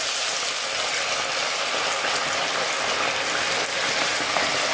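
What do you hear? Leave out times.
Toothpick-skewered beef pieces deep-frying in a pan of hot oil: a steady sizzle with bubbling, as the meat goes into the oil and is stirred with chopsticks.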